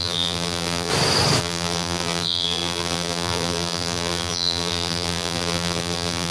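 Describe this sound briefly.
Steady high insect drone in the background.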